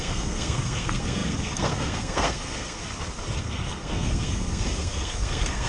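Wind buffeting the camera's microphone as a mountain bike descends a wet, muddy trail at speed, with the bike's tyres running over the dirt and its chain and frame rattling in quick clicks over the bumps. A sharper knock comes about two seconds in.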